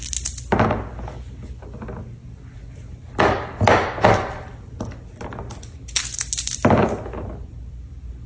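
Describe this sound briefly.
A silicone pop-it fidget board being played by hand.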